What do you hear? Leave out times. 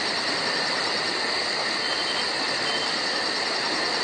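Steady, unbroken chorus of insects, shrill and high-pitched with a very fast pulsing, over an even rushing noise.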